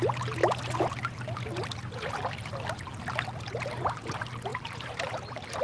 vianden, our, water sound
A little further away from the dam, the Our water movements become more soft again and at this more narrow point starts to gurgle nicely.
Vianden, Our, Wassergeräusch
Etwas weiter weg vom Staudamm wird die Bewegung des Our-Wassers wieder sanfter und an diesem engen Punkt beginnt es schön zu gurgeln.
Vianden, Our, bruit d'eau
Un peu plus bas que le barrage, les mouvements de l’Our redeviennent calmes et l’eau recommence à glouglouter agréablement sur ce rétrécissement.
Vianden, Luxembourg, 18 September 2011